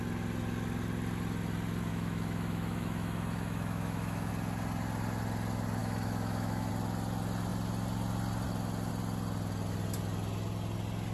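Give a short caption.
Lawn tractor engine running steadily.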